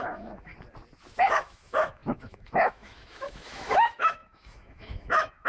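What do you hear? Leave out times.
Red spitz dogs barking in a rapid, unbroken string of short, sharp barks.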